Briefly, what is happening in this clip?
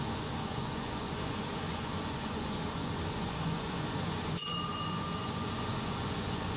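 Steady droning noise inside the cab of a VL80 electric locomotive.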